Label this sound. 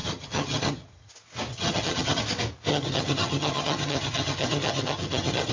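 saw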